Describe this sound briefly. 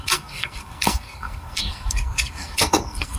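Hoof knife paring the sole and frog of a horse's hoof.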